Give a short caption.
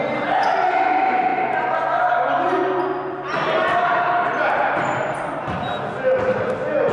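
A basketball bouncing on a hardwood gym floor as it is dribbled and passed in a pickup game, over players' voices calling out across the gym.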